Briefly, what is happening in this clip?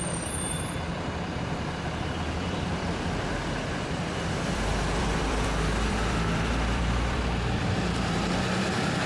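Engines of a pink tour jeep and a shuttle bus running as they creep past at close range.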